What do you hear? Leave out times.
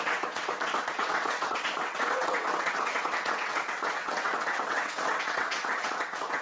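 Audience applauding.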